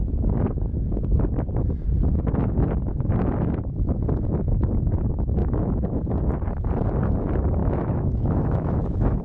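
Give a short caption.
Wind buffeting the microphone of a camera on a moving bicycle, a steady, uneven low rush throughout.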